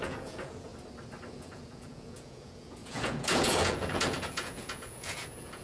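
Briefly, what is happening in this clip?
Sliding doors of a 1975 KONE inclined traction elevator moving.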